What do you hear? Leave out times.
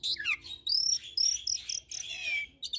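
Hybrid Nias × Suren starling (jalak) singing continuously: a fast, varied run of slurred whistles, trills, chirps and clicks with mimicked phrases worked in.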